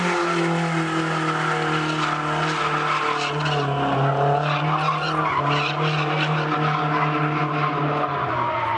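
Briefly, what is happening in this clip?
Drift car engine running steadily.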